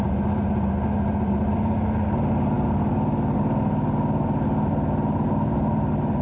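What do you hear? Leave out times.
Monster truck engine heard from inside the cab, running loud and steady, its pitch shifting only slightly.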